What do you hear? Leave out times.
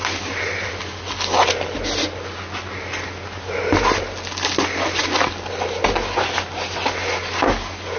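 Hands handling lace fabric and a paper journal on a cutting mat.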